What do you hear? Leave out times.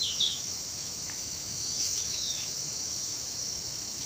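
Steady high-pitched drone of forest insects.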